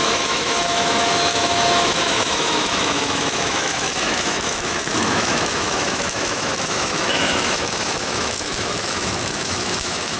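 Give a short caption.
Stick (shielded metal arc) welding: the electrode's arc gives a steady crackling hiss as a vertical bead is run, with a few sharper pops.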